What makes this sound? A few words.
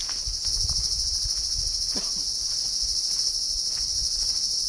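insects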